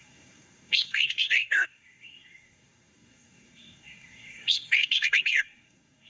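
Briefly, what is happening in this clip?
Red-whiskered bulbul singing.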